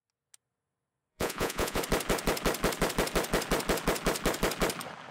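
Rapid rifle fire from a DRD Tactical M762 in 7.62×51 NATO: about two dozen shots at roughly seven a second, stopping near the end with a fading echo. A faint click comes just before the shooting starts.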